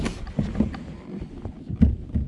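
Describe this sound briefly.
Irregular knocks and thumps on a small fishing boat.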